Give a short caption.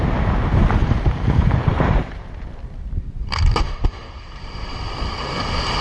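Rock blasting.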